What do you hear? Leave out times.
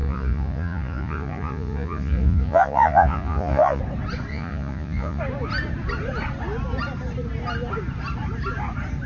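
Dogs barking.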